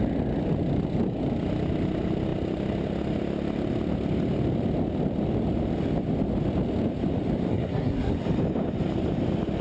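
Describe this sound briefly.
Go-kart engine running continuously under load, heard up close from the kart itself, its pitch rising and falling as the revs change through the corners.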